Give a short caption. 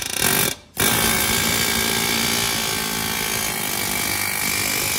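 Pneumatic wrench on an air hose running against the rear wheel-hub mounting bolts.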